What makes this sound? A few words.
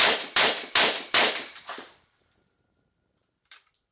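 rifle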